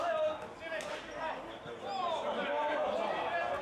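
Players and spectators shouting at a junior Australian rules football match, the calls rising about halfway through. A sharp thud of the football being kicked comes just before the end.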